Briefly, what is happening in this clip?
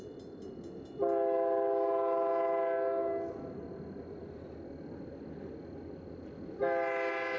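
Multi-note air horn of a Canadian Pacific SD40-2 diesel locomotive sounding the grade-crossing signal: long, long, short, long. Under the horn.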